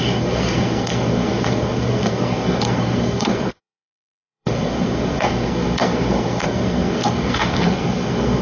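Clear slime mixed with eyeshadow being pressed and poked with fingers, giving sharp little pops and clicks of trapped air, roughly one every half second, over a low steady hum. The sound cuts out completely for about a second near the middle.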